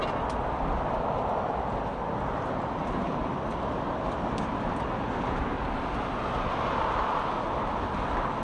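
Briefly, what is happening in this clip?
Steady road traffic noise from cars on a city street, heard continuously.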